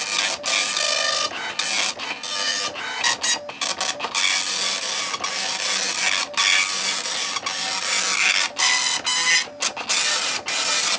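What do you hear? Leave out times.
Oki Microline 280 nine-pin dot-matrix impact printer printing its built-in self-test page with the cover off: the print head's rasping buzz as it sweeps across each line, broken by many brief pauses.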